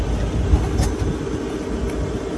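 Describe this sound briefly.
Semi-truck diesel engine idling: a steady low rumble with a faint hum.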